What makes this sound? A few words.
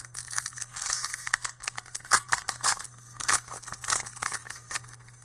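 card pack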